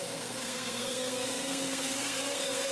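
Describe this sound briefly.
Custom-frame quadcopter's four electric motors and propellers buzzing in flight, a steady multi-pitched whine that wavers a little and swells now and then as the throttle changes.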